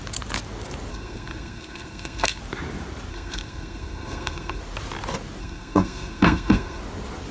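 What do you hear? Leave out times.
Rustling and crinkling of a clear plastic film sleeve and packaging being handled, with scattered light clicks.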